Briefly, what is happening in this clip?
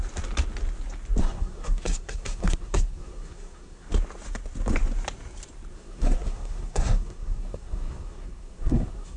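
Irregular footsteps on loose rock and scree, stones crunching and knocking underfoot close to the camera.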